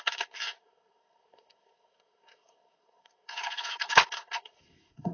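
DeWalt 20V cordless drill/driver driving screws into wooden boards: two short bursts of grinding and creaking, about a second each, the second ending in a sharp click.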